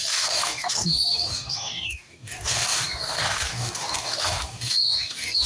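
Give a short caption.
Water sloshing, trickling and dripping in irregular bursts as a bamboo push net is worked through shallow water and wet water hyacinth is lifted and pulled from the net.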